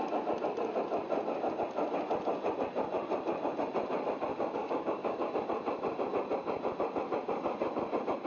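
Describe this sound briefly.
Large-scale (G scale) model trains running on layout track: a steady, rapid clatter of wheels and motors.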